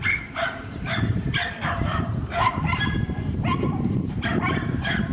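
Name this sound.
dog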